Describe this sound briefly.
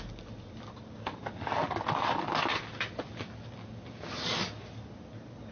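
Trading-card packs being torn open by hand, their wrappers crinkling in irregular bursts, with small clicks and taps from handling the cards.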